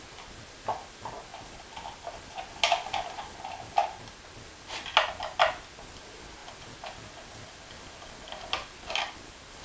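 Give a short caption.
A screwdriver working the screws of the rewind (recoil starter) on a 1959 Evinrude Fastwin 18 hp outboard: irregular light clicks and metal clinks as the starter is unscrewed and freed from the powerhead.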